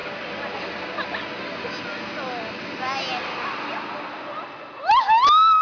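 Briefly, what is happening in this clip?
Chatter and murmur echoing in a large gym hall.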